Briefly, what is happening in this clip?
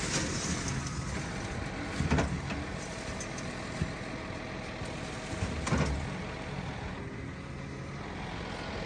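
Heavy vehicle engine running steadily at a low, even pace, with half a dozen loud thumps and clanks spread through.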